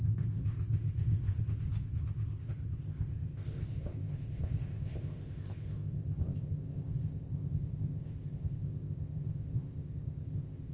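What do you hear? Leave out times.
Steady low rumbling hum, unchanging throughout, with a few faint rustles now and then.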